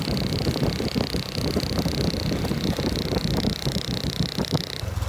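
Small motorbike engines running while riding along a road, with road and wind rumble and a steady high-pitched buzz above them. Near the end the sound changes abruptly to a steadier low engine hum.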